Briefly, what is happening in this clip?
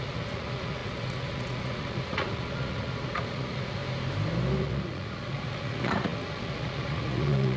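Land Rover Discovery 2's engine running steadily at low speed.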